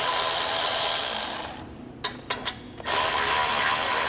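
Cordless electric ratchet running, spinning a nut off a stud at the turbocharger outlet, in two runs about a second apart. Three light clicks come in the gap between them.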